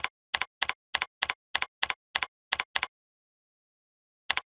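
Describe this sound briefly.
Keystroke clicks of typing on a computer keyboard.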